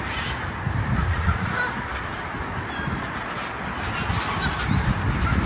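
A flock of geese honking now and then, over a steady low rumbling noise.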